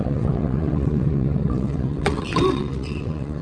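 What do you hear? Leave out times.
Tennis ball struck by rackets in a rally.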